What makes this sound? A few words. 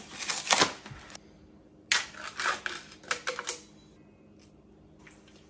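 food preparation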